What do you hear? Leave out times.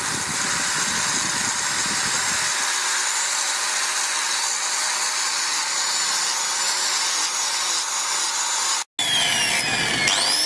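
Sandpaper rubbed by hand over a carved wooden slingshot fork.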